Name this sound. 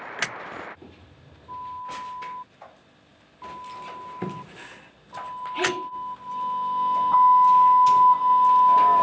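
television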